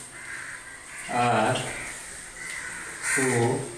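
Crows cawing: two separate caws, about 1.5 s and 3.3 s in, each about half a second long.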